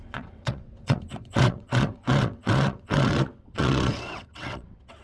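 Power drill-driver run in about a dozen short trigger bursts, the longest about four seconds in, backing out a Torx screw that holds the rear hatch door lock actuator.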